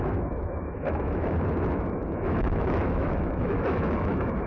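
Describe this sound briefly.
Runaway heavy truck rumbling and scraping along the roadside.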